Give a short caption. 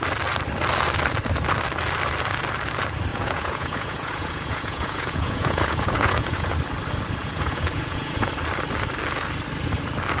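Wind buffeting the microphone on a moving motorbike, with the engine and road noise running beneath.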